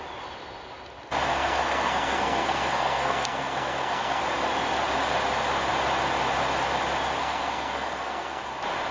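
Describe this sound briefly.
A container freight train running past on the tracks, its wheels clattering over the rail joints, the sound slowly fading as it moves away.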